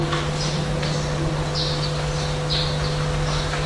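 Pause in a sung poem recitation: a steady low hum of room tone, with faint, short, high chirps of small birds scattered through it every half second to a second.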